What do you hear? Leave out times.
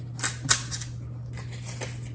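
Kitchen handling noises: irregular sharp clicks and taps as utensils and baking tins are handled, over a steady low hum.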